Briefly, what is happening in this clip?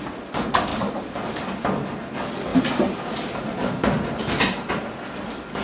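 Chalk scratching and tapping on a blackboard as words are written, in short irregular strokes.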